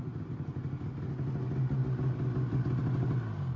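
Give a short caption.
Arctic Cat M800 snowmobile's 800cc two-stroke twin running through an aftermarket exhaust can. It runs steadily and grows louder.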